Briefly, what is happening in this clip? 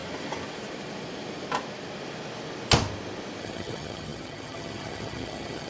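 A countertop oven-microwave being loaded and started: a baking tray clatters in, the door shuts with a loud clack, and a short single beep sounds as it is set going.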